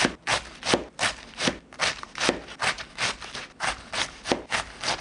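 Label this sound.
knife chopping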